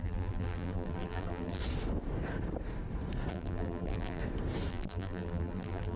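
Wind rumbling on the microphone of a bicycle ride, a steady low buffeting, with a few short hissing bursts about one and a half and four and a half seconds in that fit hard breathing on a climb.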